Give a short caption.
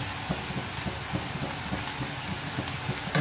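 Rice and vegetables sizzling in a frying pan over high heat while being stirred and tossed with a spatula: a steady frying hiss with a few irregular light knocks and scrapes of the spatula against the pan.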